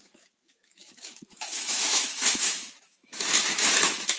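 Plastic carrier bag rustling and crinkling as a hand rummages through the packages inside it, in two long stretches with a short break between them about two and a half seconds in.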